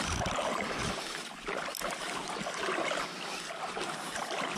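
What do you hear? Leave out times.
Shallow creek water sloshing and swishing close to the microphone.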